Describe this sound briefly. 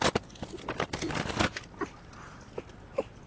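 Small packaged items and plastic bottles being handled and unwrapped.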